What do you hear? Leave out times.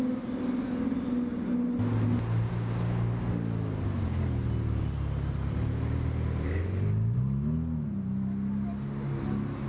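Supercar engine and exhaust.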